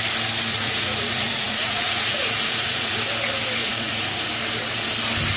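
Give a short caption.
Pieces of turmeric-and-salt-rubbed parshe (mullet) frying in hot oil in an aluminium kadai: a steady sizzling hiss just after the fish has gone into the oil.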